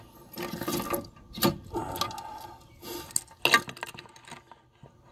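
Footsteps on gravel beside a car, with a few sharp clicks and knocks, the loudest about one and a half seconds in and again about three and a half seconds in.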